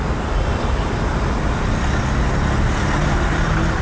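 Steady road traffic noise: the even rumble of vehicles running on a busy street.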